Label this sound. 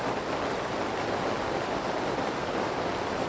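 rain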